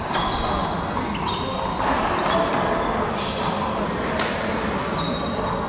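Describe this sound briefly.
Rubber handball being slapped by hand and striking the wall and floor in a rally, over and over, with sneakers squeaking on the court floor. The large hall gives it an echo.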